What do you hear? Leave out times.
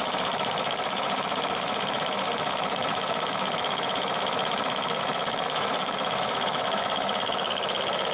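Steady hiss and roar of a gas-torch flame heating the hot end of a homemade Stirling engine, with the engine running and giving a fast mechanical ticking from its moving parts.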